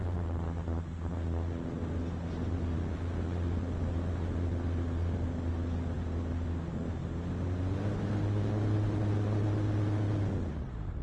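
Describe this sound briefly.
Airflow rushing over the onboard camera of an ASW 28 model glider in flight.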